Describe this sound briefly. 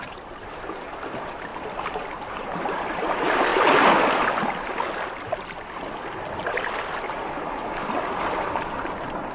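Water washing in waves.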